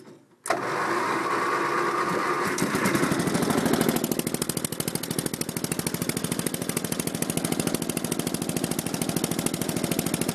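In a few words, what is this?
tractor engine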